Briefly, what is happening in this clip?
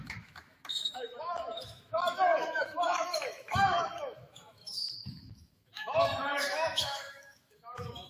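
A basketball bouncing on a hardwood gym floor during live play, with players and coaches calling out on the court and their voices echoing in the gymnasium.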